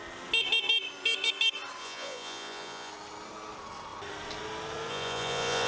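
Segway X260 electric dirt bike's horn tapped in a quick run of short beeps about half a second in, then the bike's electric motor whine, rising slightly in pitch with tyre hiss, growing louder as it comes up close.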